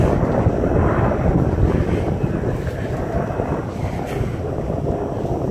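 Steady low outdoor rumble with wind on the microphone, fading slightly, with a faint click or two.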